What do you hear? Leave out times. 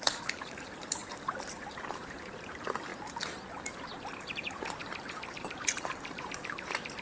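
Mouth sounds of steamed chicken feet being eaten: wet chewing and sucking with many scattered sharp clicks and a few quick rattling runs.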